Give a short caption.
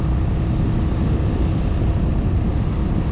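Honda Rebel 1100 DCT's parallel-twin engine running steadily while cruising at highway speed, mixed with heavy wind rush on the microphone.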